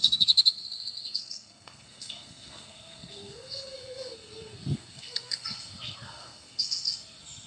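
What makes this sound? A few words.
leafbird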